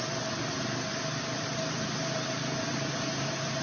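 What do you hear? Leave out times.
Steady, high-pitched insect drone with no break, over a fainter low, steady hum.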